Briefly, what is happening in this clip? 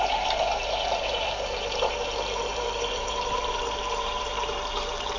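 Water streaming from a refrigerator door dispenser into a drinking glass held against the paddle, with a steady hum underneath.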